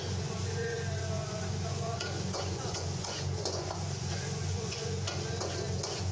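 A metal ladle stirring and scraping chopped onion, garlic, ginger and celery leaves frying in oil in a wok, with sizzling and irregular knocks of the ladle against the pan, and the wok tossed near the end. A steady low hum runs underneath.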